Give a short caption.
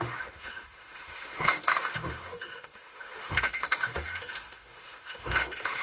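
Manual percussion boring for a hand-pump borewell.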